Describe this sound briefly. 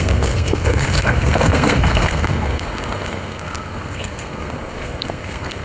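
Footsteps through fallen cedar branches and dry leaf litter.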